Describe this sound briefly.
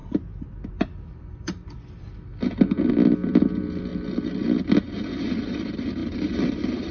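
Vintage Victor portable record player being handled, with sharp clicks and knocks from the tonearm, lever and record.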